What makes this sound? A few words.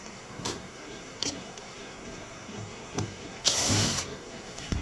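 cordless drill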